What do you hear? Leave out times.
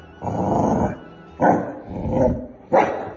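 Puppies play-growling and barking at each other.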